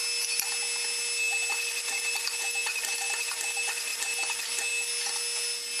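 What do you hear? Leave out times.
Press used to bend a flat steel bar over a box die.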